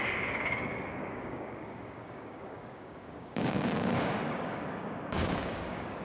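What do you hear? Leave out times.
Aerial firework shells bursting.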